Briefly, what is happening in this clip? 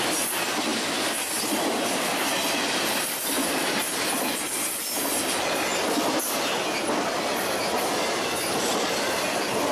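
Freight cars of a passing BNSF intermodal train, double-stack container cars and trailer flatcars, rolling by at close range. The steel wheels on the rails make a steady, loud rumble broken by frequent sharp clicks and knocks.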